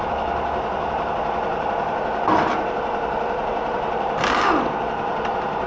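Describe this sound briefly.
Corded electric drill with a socket bit run in two short bursts on the motorcycle engine's cover bolts, each winding down in pitch.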